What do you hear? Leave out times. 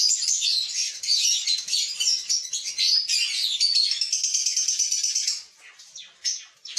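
Many lovebirds chattering together.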